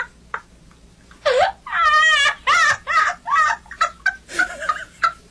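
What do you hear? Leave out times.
A man laughing hard in a high, wheezy voice.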